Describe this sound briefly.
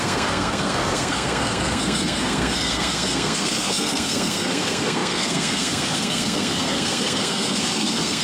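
Container flat wagons of a long freight train rolling past close by: a steady, loud clatter of steel wheels on the rails.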